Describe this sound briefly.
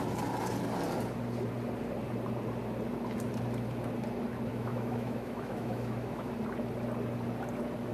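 Steady hum of an aquarium rack's pumps with water running into the tanks and sumps.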